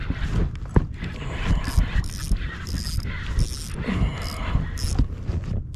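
Fishing reel being cranked to bring up a big hooked fish, its gears whirring and clicking in short spurts.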